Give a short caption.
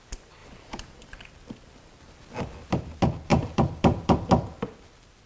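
Hand tools working a car battery's negative terminal clamp onto its post: a few light clicks.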